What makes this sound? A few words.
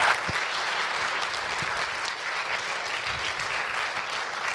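applause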